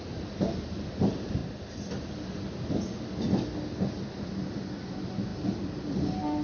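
MEMU electric train rolling along the track, heard from the coach door: a steady low hum of running with irregular knocks of wheels over rail joints and points, and a brief higher squeal near the end.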